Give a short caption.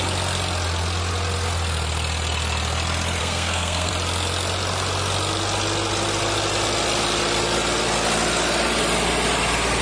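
Farmtrac 60 EPI PowerMaxx tractor's diesel engine working hard under heavy load as it tows a loaded truck, with the front wheels lifting.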